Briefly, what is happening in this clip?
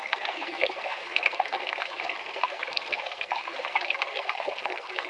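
Small shallow stream trickling and splashing over a low rock step into a pool, a steady unbroken babble of running water.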